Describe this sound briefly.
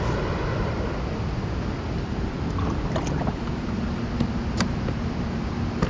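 Motor kayak moving across calm water: a steady wash of water along the hull, with a few light clicks.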